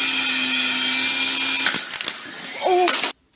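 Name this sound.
electric motor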